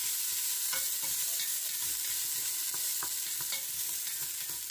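Minced ginger sizzling in a thin film of hot oil in a stainless steel pot, sautéed until fragrant. A wooden spoon stirs and scrapes across the pot bottom, with a few light knocks against the metal.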